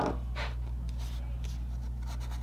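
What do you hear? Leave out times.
Pencil drawing lines on paper, with faint scratching strokes.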